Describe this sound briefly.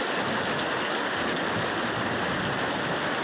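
Steady rush of a rain-swollen, muddy stream in flood, mixed with heavy rain falling, with a few scattered ticks.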